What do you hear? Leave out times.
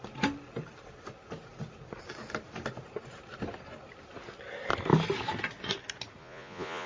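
Handling noise from a flood light fixture and its plastic photocell: scattered clicks, knocks and rustling as the parts are picked up and moved.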